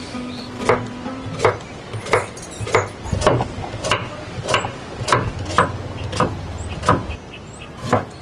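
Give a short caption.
Large knife slicing and chopping a raw ash plantain bud on a wooden chopping board.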